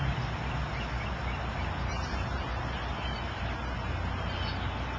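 Steady outdoor background noise: an even hiss with a low hum underneath and no distinct events.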